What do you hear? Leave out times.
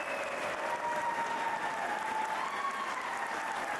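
Crowd of wedding guests applauding steadily, greeting the couple just pronounced husband and wife.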